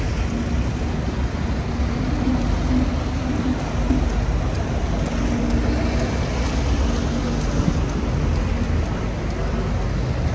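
Busy city street traffic: a steady low rumble of vehicle engines and road noise, with a faint engine hum running under it.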